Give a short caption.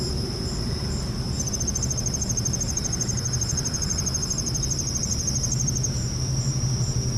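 Night insects, crickets among them, trilling in a steady high-pitched chorus.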